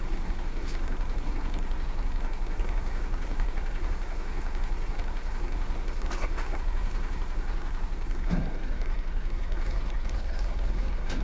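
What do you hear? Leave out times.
Light dump truck's engine running steadily while its hydraulic hoist works the tipper bed.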